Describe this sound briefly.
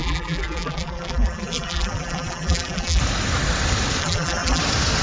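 A car driving on a wet road, heard from inside the cabin.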